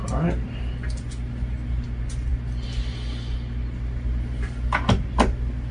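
Small metal parts and hand tools being handled and set down on a towel-covered workbench: a few light clicks, then two sharper knocks near the end, over a steady low hum.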